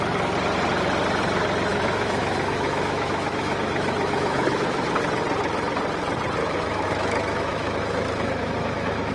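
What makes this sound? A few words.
tractor engine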